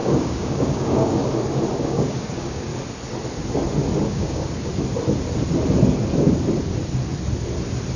Sound effects > Natural elements and explosions
THUN-Samsung Galaxy Smartphone, CU Thunder, Ripple, Boom Nicholas Judy TDC
A thunder ripple and boom.